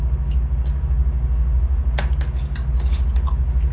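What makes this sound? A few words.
fork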